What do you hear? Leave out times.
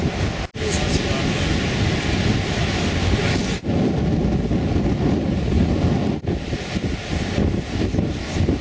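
Wind buffeting the microphone on an open beach, a steady rumbling noise, with indistinct talk from a crowd and surf behind it. The sound drops out for an instant several times.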